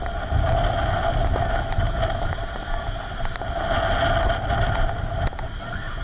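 Wind buffeting the microphone over a steady motorboat engine drone, with scattered small clicks.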